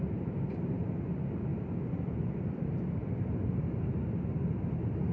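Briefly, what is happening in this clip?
Cabin noise of a jet airliner in cruise flight: a steady, low rush of engine and airflow noise that does not change.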